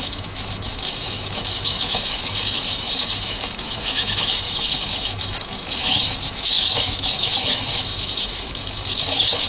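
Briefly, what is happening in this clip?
Small hobby servos of an Arduino Nano stabilising mount whirring in short bursts as they follow the tilting of an ADXL345 accelerometer, over a steady low hum. The servos still jitter, which the builder has yet to damp out.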